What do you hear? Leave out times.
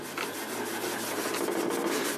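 Steel wool pad, wet with pale boiled oil, rubbed quickly back and forth over a timber table top, lifting the old shellac coating.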